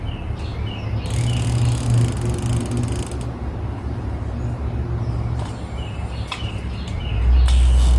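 Small birds chirping now and then over faint outdoor background, with a stretch of hiss about a second in and a louder rush near the end.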